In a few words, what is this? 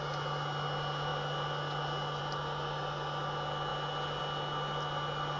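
heat gun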